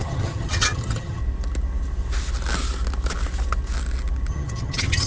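Steady low rumble of wind buffeting the microphone, with a few light clicks and clanks from the metal parts of a small portable kettle grill being handled.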